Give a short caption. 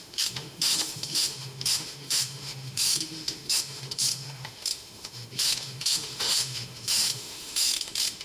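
Socket ratchet wrench clicking as it is worked back and forth on a bolt.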